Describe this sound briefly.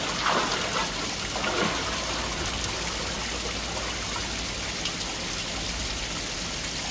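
Clear mountain stream flowing steadily over rocks.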